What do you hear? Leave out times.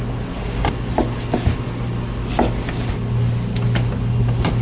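Chef's knife cutting through seared beef sirloin and knocking on a plastic cutting board, a handful of sharp, irregular knocks.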